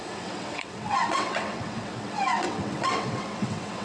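A soaring bird of prey calling: a sharp click about a second in, then a few short, high, cat-like calls, each bending in pitch.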